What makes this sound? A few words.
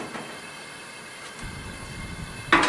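clatter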